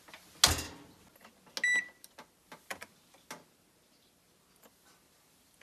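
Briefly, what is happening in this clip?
Microwave oven door shut with a thump.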